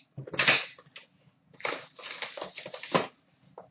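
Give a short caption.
A 2012-13 Panini Certified hockey hobby box being torn open by hand.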